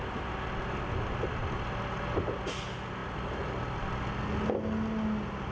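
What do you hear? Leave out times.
Heavy diesel engine of earthmoving machinery running steadily, its pitch drifting slightly up and down with the load.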